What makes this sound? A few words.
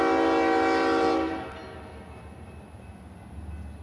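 train horn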